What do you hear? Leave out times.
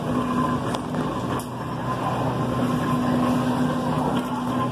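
Wheels of a cart rolling and rattling over a hard store floor, a steady rumble with a low hum underneath.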